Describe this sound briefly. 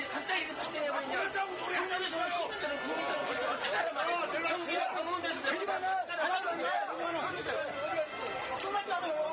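Loud, overlapping talk: several people speaking over one another at close range, with no single voice standing out.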